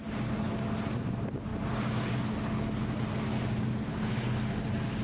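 Excursion boat's engine running with a steady low hum, under wind noise buffeting the microphone on the open deck.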